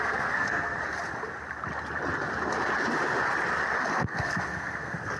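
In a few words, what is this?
waves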